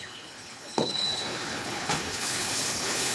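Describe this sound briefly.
Meat cleaver chopping chicken into small pieces on a wooden chopping block.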